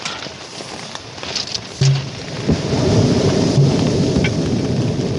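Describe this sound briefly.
Rain falling on the fabric of a fishing shelter.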